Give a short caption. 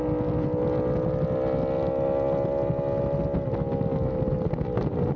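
Yamaha R1M's crossplane inline-four engine running through an SC Project exhaust while riding. It holds a steady pitch that creeps up slowly.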